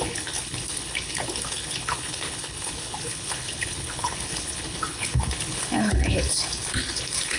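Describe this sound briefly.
Soy sauce pouring in a thin stream from its bottle into a glass measuring cup of water, over the soft, steady crackle of beef frying in a pan.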